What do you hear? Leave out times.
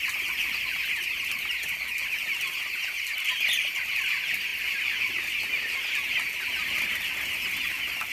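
A large flock of 18-day-old broiler chicks peeping continuously, a dense, steady chorus of high-pitched calls.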